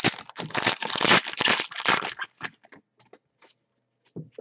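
Baseball card pack wrapper crinkling and tearing as it is ripped open, dense for about two and a half seconds, then a few light clicks and rustles as the cards are slid out.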